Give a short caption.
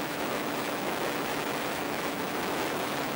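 Motorcycle engine and wind rush heard from a camera mounted on the bike while riding.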